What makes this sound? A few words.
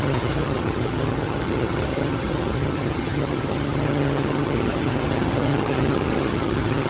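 construction machine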